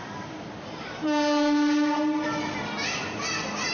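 Air horn of an arriving WAP-4 electric locomotive, one steady single-note blast of about a second and a half that starts suddenly just over half a second in, over the rumble of the approaching train.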